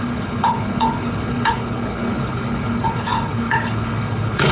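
Wooden spatula knocking and scraping against a frying pan as stir-fried noodles are tipped out: several light knocks about a second apart, each leaving a brief ring from the pan. Near the end comes a loud clunk as the pan is set down on the glass hob, over a low steady hum.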